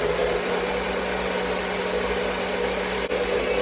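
Personal bullet-style blender running steadily, its motor whirring as it blends frozen mango with water into a smoothie-thick drink.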